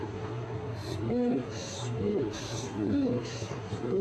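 A voice makes three short hooting sounds, each one rising and then falling in pitch, about a second apart. Soft scraping strokes come between them.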